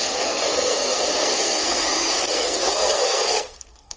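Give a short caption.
Garden hose spray nozzle jetting water onto tumbled stones in a perforated stainless-steel pot, rinsing off the fine-grit slurry.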